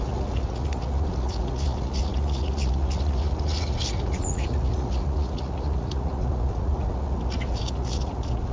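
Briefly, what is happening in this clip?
Cottontail rabbit chewing apple: a quick, uneven run of small crisp crunches. A few short high bird chirps come through, over a low steady rumble.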